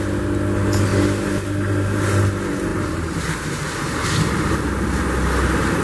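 Speed boat's engine running under way, a steady drone mixed with the rush of water and wind; the engine note shifts about two and a half seconds in.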